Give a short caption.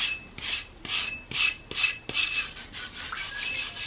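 Wire brush scrubbing a steel hatchet head in a tray of water, taking off rust loosened by electrolysis.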